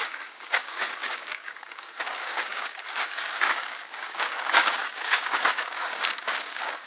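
Plastic moisture-barrier sheeting crinkling and rustling under hands and knees as a man crawls across it, in uneven bursts, the loudest about four and a half seconds in.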